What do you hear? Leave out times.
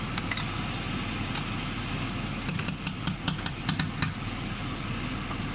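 A utensil clicking against a stainless steel pot in several bursts of quick taps, as lumps of blended yam paste are dropped into the soup to thicken it, over a steady background hum.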